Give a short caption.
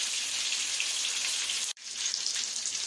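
Chicken tikka pieces sizzling and crackling in hot oil on a tawa, a steady hiss with fine popping.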